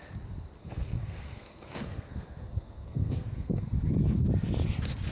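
Low, irregular rumbling of wind and handling noise on a phone microphone as it is carried across the garden, growing much louder about halfway through. A faint bird call sounds near the start.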